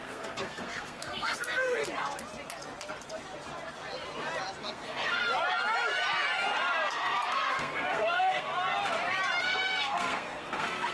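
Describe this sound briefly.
Spectators shouting and calling out over one another during play.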